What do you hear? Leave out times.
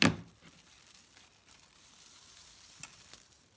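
Plastic cling film crinkling and rustling as it is handled and smoothed flat over a paper design on a board.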